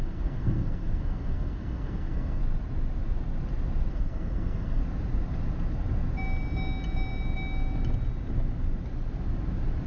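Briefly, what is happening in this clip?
Steady low rumble of a 2006 Chevrolet Silverado pickup's engine and road noise, heard from inside the cab while it is driven.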